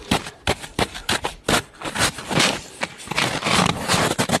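Hard frozen snow crust, iced over by a night frost, crunching and cracking under a boot: a run of irregular sharp cracks and crunches.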